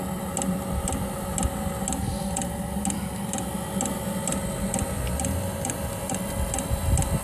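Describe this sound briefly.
Espar Hydronic diesel coolant heater running after it has fired.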